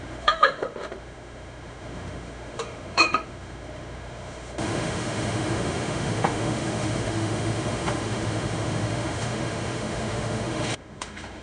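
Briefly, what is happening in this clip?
Chopsticks, cups and pots of stainless steel clinking during serving.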